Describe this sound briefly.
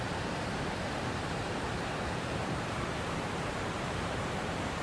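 Rinka waterfall, a tall plume of water falling down a rock cliff: a loud, steady rush of water that does not change.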